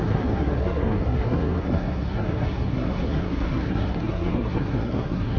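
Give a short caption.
Yamaha R15 motorcycle's single-cylinder engine running steadily at low speed, mixed with the noise of surrounding town traffic.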